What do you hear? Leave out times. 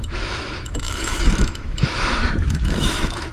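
Spinning reel being cranked fast.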